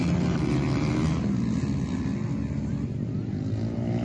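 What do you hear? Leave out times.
A pack of 450 cc flat-track racing motorcycles running hard around a dirt oval, engines revving up and down through the corners and straights.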